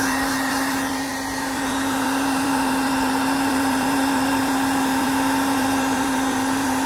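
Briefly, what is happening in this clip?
Hair dryer on its lowest setting, blowing warm air over wet acrylic pour paint.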